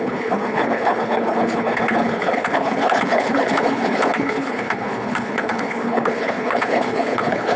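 Precision needle file worked by hand in short strokes along the edge of a sterling silver overlay bangle, giving a run of quick, irregular scraping ticks that grow more frequent about one and a half seconds in.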